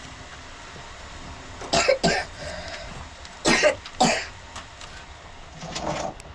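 A person coughing in two short double bouts about two seconds apart, with a fainter cough near the end.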